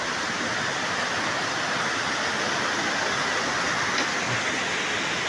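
Waterfall: a steady rush of water pouring over the falls.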